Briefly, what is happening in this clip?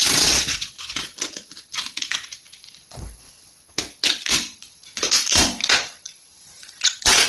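Plastic toy train cars cracking and crunching under a sneaker's sole on a hard floor, in bursts of rapid snapping and grinding with short pauses between them.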